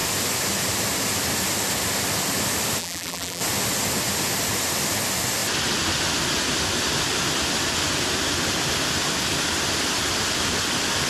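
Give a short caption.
Steady rush of water spilling over a small concrete weir into a creek pool.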